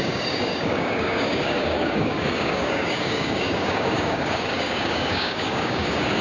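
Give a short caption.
A CN double-stack intermodal train's well cars rolling past at close range: a steady loud rolling noise of steel wheels on rail.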